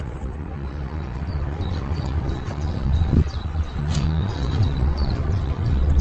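Outdoor ambience: small birds chirping in quick short notes, starting about one and a half seconds in, over a steady low rumble of wind on the microphone.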